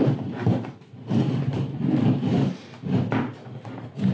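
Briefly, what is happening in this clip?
Plastic plant pots and a plastic tray being handled and slid about on a table.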